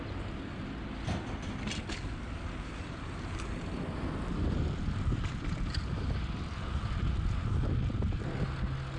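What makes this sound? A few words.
wind noise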